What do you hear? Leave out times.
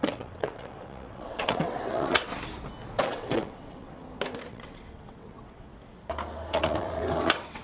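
Skateboard wheels rolling on concrete in three short runs, broken by sharp clacks of the board popping, landing and slapping the pavement.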